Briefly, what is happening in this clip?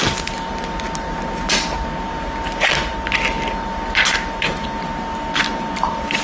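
Small parts and a plastic parts box being handled on a workbench: irregular clicks and light knocks, with a few short rustles, about a dozen in all. A faint steady thin tone runs underneath.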